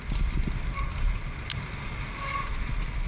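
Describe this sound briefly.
Downhill mountain bike ridden fast over a rough dirt trail, heard from a helmet camera: a steady rumble of tyres and wind with sharp knocks and rattles from the bike over rocks and roots.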